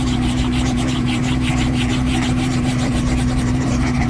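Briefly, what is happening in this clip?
Pastel scribbled rapidly on paper.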